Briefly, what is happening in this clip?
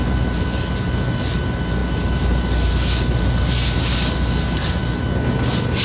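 Steady low mechanical hum with a few faint high steady tones running through it. Faint brief rustles come from hands working styling milk through wet curly hair.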